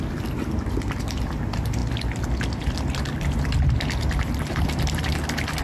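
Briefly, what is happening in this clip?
Mute swans dabbling at the water surface, their bills scooping up floating feed pellets in a constant patter of small wet clicks and splashes.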